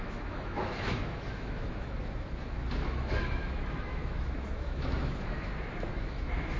Tianjin Road, Shanghai - Walking on the street
Walking on the street, Binaural recording, Zoom H6+ Soundman OKM II